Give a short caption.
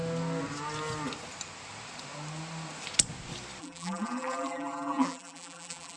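Cattle mooing: several long calls that rise and fall in pitch, some overlapping. Between them come sharp metal clicks and knocks of a wrench working a nut on the picker's finger-wheel shaft.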